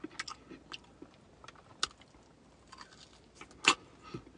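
Crunchy fried chicken breading being bitten and chewed close to the microphone, with scattered sharp crunches, the loudest about four seconds in.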